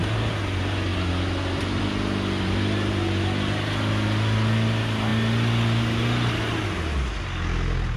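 Land Rover Defender's engine pulling under load at steady high revs as the 4x4 climbs a muddy off-road track, with the tyres churning through mud. About seven seconds in, the revs drop away.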